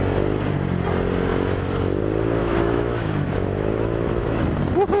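Honda Click V2 scooter's single-cylinder engine running through a JVT V3 adjustable aftermarket exhaust, revving up and easing off several times, its pitch rising and falling.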